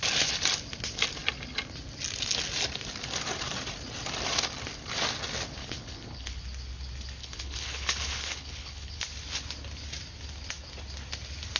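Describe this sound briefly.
Scattered clicks, knocks and crinkling from things being handled.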